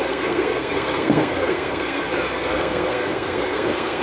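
A cardboard shipping box handled and turned over in the hands, with a single soft knock about a second in, over steady room noise.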